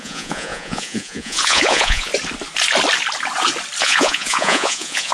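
Water splashing and sloshing in irregular short splashes, starting up thickly about one and a half seconds in.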